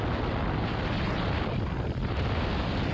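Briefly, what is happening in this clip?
Wind buffeting the microphone of a camera on a motorcycle riding at road speed: a loud, steady rush with a deep rumble underneath.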